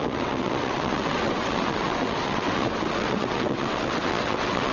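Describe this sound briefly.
Steady tyre and wind noise of a car driving at highway speed on a concrete road.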